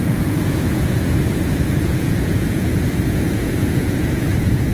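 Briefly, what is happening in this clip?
Brown floodwater rushing over a low concrete weir and through boulders in the river below it: a steady, even rush of water.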